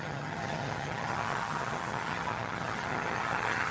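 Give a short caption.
Continuous road traffic noise.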